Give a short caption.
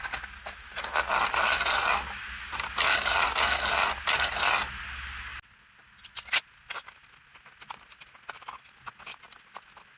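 3D-printed plastic engine parts handled and fitted together by hand: scattered light clicks and knocks.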